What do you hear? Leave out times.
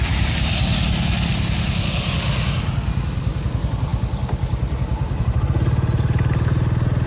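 Road traffic on a highway.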